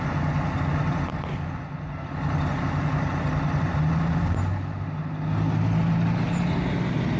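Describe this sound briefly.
Diesel fire trucks driving past one after another, their engines running with the pitch rising and falling as they pull through.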